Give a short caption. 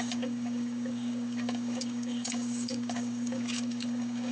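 A steady low hum at one pitch, with faint scattered light clicks over it.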